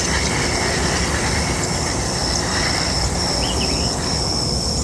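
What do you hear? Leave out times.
A steady, high insect trill over a low background rumble.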